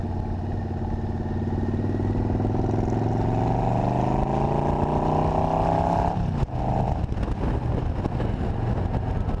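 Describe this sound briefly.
Yamaha Royal Star XVZ1300's V4 engine under way, the note climbing in pitch as it accelerates through the gears.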